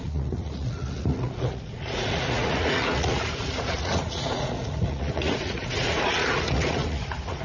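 Wet detergent foam and granules squelching and scraping as gloved hands knead and press them with a sponge. The scrubbing swells twice, with a few sharp clicks, over a faint steady low hum.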